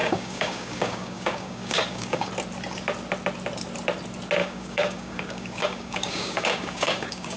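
Rhodesian Ridgeback licking icing off a piece of cake on a plate: a run of short, wet lapping clicks at an uneven pace, about two or three a second.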